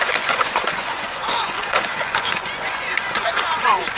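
Football helmets and shoulder pads clacking as players block on a play: a scatter of sharp knocks, the loudest about two seconds in, over faint distant voices.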